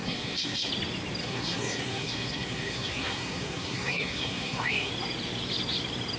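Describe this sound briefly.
Wild birds calling in the bush.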